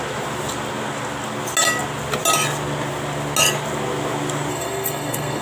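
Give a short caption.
Metal spoon and fork clinking and scraping against a plate while eating rice, about a dozen sharp clinks at irregular intervals, each with a brief ring. A low steady hum runs underneath.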